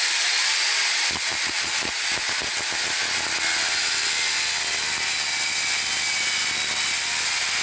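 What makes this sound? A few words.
hammer drill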